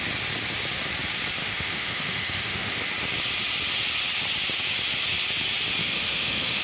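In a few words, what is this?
stone saw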